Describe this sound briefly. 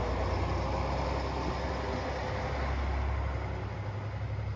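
JR Shikoku 1000 series diesel railcar pulling out of the station and passing close by.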